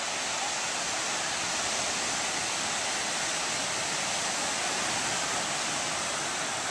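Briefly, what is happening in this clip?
Ocean surf breaking and washing up the beach, a steady wash of noise.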